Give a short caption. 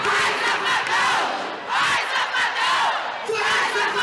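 Concert crowd cheering and screaming loudly, many high-pitched shrieks overlapping one another.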